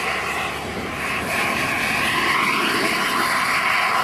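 Turbine-powered RC scale model Hughes 500 helicopter flying past: a high turbine whine with rotor noise, getting louder about one and a half seconds in. Its pitch dips and rises again as it passes.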